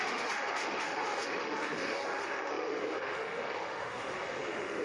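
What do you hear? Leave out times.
BAe Hawk jet trainer's single Adour turbofan making a steady jet noise as the aircraft flies a display pass overhead and banks away.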